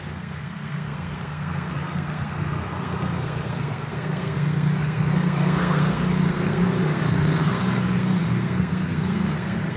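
Generator set in a metal soundproof enclosure running with a steady low hum, which cuts off abruptly near the end.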